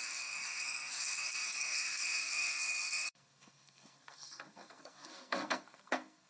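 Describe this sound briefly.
Dremel rotary tool grinding the rough edges of a plywood saw handle to round them off.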